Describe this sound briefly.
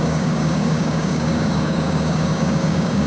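Compact tractor engine and a hydraulically driven humus GLS flail mulcher running steadily while cutting roadside grass. An even, unbroken running noise without gearbox whine, since the mulcher rotor is driven by a hydraulic motor.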